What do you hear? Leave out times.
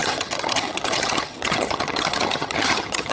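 Batter ingredients going into a stainless steel mixing bowl by hand: scattered light taps and clicks.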